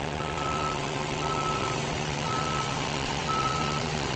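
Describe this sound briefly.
2000 Mack flatbed truck backing up.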